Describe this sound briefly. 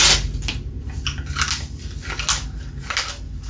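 A person biting into and chewing a sheet of printed paper.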